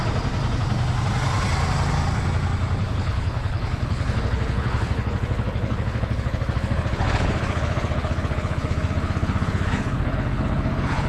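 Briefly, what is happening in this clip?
Autorickshaw's single-cylinder engine running steadily under way, heard from the open driver's cab, with a few short knocks and rattles from the body.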